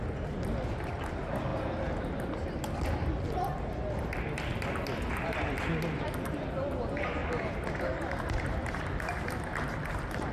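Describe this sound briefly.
Table tennis ball clicking off the table and paddles: scattered single taps.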